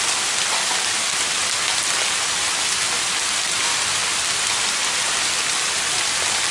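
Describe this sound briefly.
Soft, steady rain ambience: an even hiss of falling rain with faint, scattered drop ticks.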